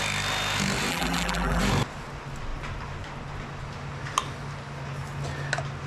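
A power drill's motor running steadily, cutting off abruptly about one and a half seconds in. Then a low steady hum with a few light metallic clicks as the lid comes off a can of ABS pipe cement.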